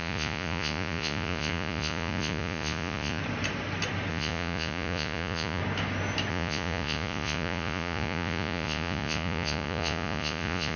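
A boat's engine running steadily with a low hum, with a sharp tick repeating about two to three times a second over it.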